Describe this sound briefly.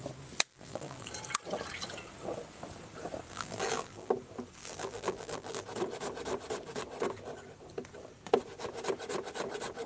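Stone roller grinding chilli paste on a stone grinding slab (ammi kal), a rough rubbing scrape with a few sharp knocks.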